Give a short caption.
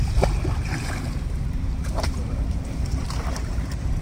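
Wind rumbling on the microphone, with water splashing and sloshing as people wade into shallow pond water, dragging a large fish through it.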